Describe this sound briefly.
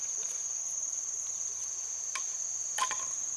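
Steady high-pitched insect trilling throughout, with scattered sharp clicks and knocks at irregular intervals.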